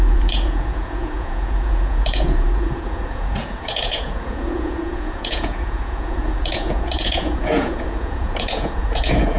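Computer mouse clicking: about a dozen short, sharp clicks at irregular intervals, a few in quick pairs, as sketch lines are placed in CAD software, over a low steady hum.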